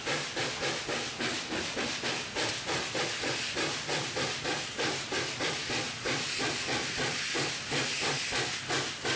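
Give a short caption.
1924 H.K. Porter saddle-tank steam locomotive working hard at full throttle and short cutoff: a steady, even rhythm of loud exhaust beats from the stack over a constant steam hiss.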